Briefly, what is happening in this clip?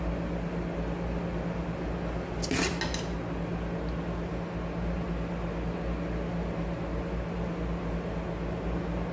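A metal bowl clinking against a glass baking dish as cooked rice is tipped and scraped into it.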